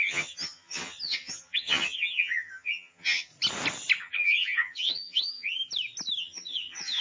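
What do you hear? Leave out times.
Oriental magpie-robins (kacer) singing and chattering in a quick, unbroken run of whistled chirps and trills, the calls of a breeding pair.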